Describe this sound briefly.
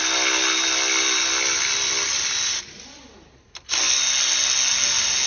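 Cordless electric ratchet running as it loosens bolts.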